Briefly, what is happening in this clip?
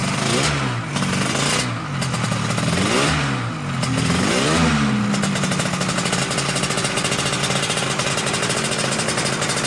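Yamaha TZ350 two-stroke twin racing engine running and being revved in short throttle blips. A few blips.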